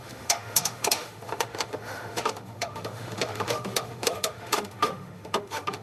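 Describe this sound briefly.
Screwdriver backing out the screws of a Suburban SW12DE RV water heater's heating-element cover.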